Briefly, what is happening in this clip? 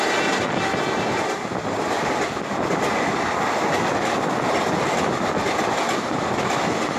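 Indian Railways passenger coaches rushing past at speed: a loud, steady rumble and clatter of wheels on rail.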